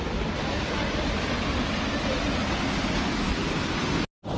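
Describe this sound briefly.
Small waterfall pouring into a rocky pool: a loud, steady rush of falling and churning water.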